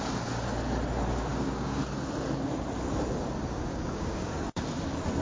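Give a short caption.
Buses running and road traffic noise, broken by two abrupt cuts.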